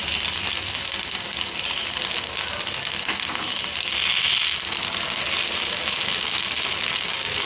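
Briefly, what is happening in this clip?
Black-rice kuzhi paniyaram batter sizzling in hot oil in a cast-iron paniyaram pan. It is a steady sizzle that swells and eases, with a few light clicks of a metal skewer against the pan as the paniyaram are turned over.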